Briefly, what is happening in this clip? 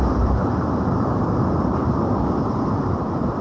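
Underwater ambient noise: a steady low rush.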